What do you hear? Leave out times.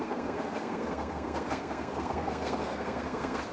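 Meter-gauge passenger train running steadily, wheels clattering over the rail joints under a continuous rumble.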